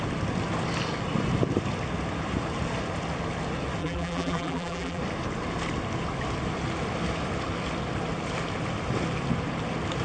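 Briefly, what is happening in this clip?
Wind buffeting the microphone over small waves lapping and splashing against concrete breakwater tetrapods, with a steady low drone underneath.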